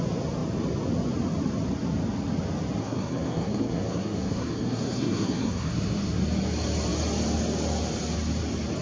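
Steady outdoor background noise: a low rumble with a hiss above it, the hiss growing a little stronger about halfway through.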